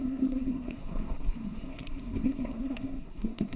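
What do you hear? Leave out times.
Muffled underwater water noise picked up by a submerged camera.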